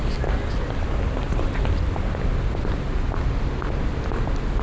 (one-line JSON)
{"title": "cologne, mediapark, gang zwischen gebäuden", "date": "2008-09-19 19:03:00", "description": "gang auf steinboden zwischen halligen steinverkleideten höheren neubauten\nsoundmap nrw:\nprojekt :resonanzen - social ambiences/ listen to the people - in & outdoor nearfield recordings", "latitude": "50.95", "longitude": "6.95", "altitude": "52", "timezone": "Europe/Berlin"}